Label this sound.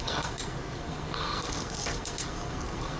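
computer mouse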